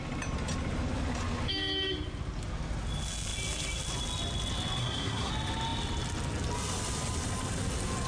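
A steady low rumble with a short vehicle horn toot about one and a half seconds in. From about three seconds in, hot oil sizzles on a flat iron tawa griddle as chopped green chillies and onion go on.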